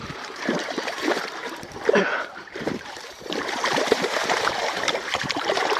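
A hooked common carp thrashing and splashing in shallow water at the bank as it is pulled in and grabbed by hand. The splashing is irregular and continuous, and it grows heavier and steadier from about three and a half seconds in.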